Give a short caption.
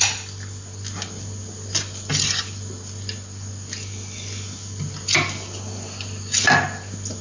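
Metal palette knife clinking and scraping against a steel plate while scooping up grated white chocolate flakes and pressing them onto the side of a cake: about a dozen sharp clinks, irregularly spaced, over a steady low hum.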